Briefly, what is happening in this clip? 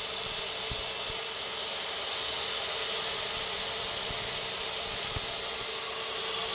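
Makita abrasive cut-off saw running with a steady motor whine, its wheel grinding a hand-held piece of rusty metal.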